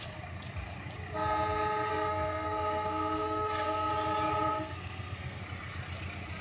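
The air horn of diesel locomotive CC204 06 01 sounds one steady multi-note blast, about three and a half seconds long, beginning about one and a half seconds in, over a low rumble.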